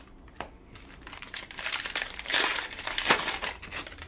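The foil wrapper of a football trading-card pack being crinkled and torn open by hand. A few light clicks come first, then a dense crinkling that starts about a second in and runs for nearly three seconds.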